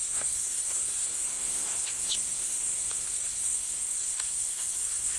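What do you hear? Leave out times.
LPG gas burner hissing steadily, the hiss starting suddenly as the gas is turned on, with a few faint ticks over it.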